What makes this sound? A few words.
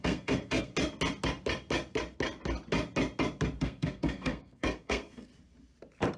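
hammer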